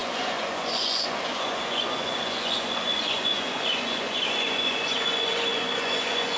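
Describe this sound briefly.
Steady outdoor background noise with scattered faint bird chirps.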